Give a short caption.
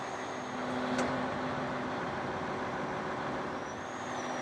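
Hydraulics and engine of a Bison (Mercedes-Benz Actros 8x8) recovery truck running as the crane is readied and its stabilizer legs are set out. A steady machine noise carries a high whine that steps in pitch a few times.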